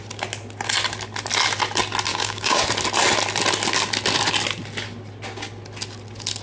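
Foil wrapper of a 1992 Fleer Ultra card pack crinkling as it is torn open, a dense crackle lasting about four seconds. A few faint clicks follow near the end.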